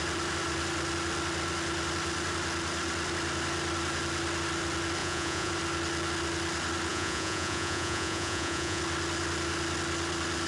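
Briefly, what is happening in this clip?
Rolls-Royce Merlin V-12 of a modified P-51 Mustang air racer running hard in flight: a steady, loud drone heard from a camera on the tail, with a rush of wind over the airframe.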